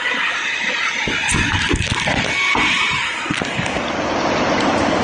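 Steady rush of shallow river water over rocks. From about half a second in, a quick cluster of sharp knocks and clatters runs for a couple of seconds before the steady rush carries on alone.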